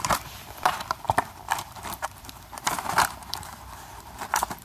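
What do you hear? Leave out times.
Stiff clear plastic clamshell packaging being cut with scissors and pried apart by hand: irregular crackling and crinkling, with a few sharp snaps of the plastic.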